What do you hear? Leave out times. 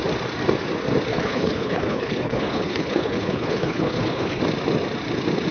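Vehicle engine running, a rough, uneven rumble.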